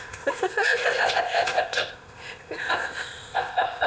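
People laughing: a quick run of short, breathy laughs about a second in, then a higher-pitched laugh starting near the end.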